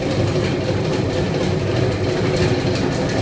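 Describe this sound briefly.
Homemade magnet-engine rig running: a small 12 V electric motor turns its crankshafts and spring-loaded linkage. The sound is a steady mechanical whir with rapid fine ticking that goes on without a break.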